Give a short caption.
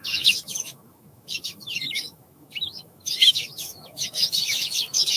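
Wild songbirds calling at a feeder: rapid clusters of short, high chirps.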